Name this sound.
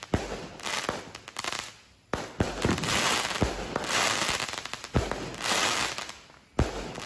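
fireworks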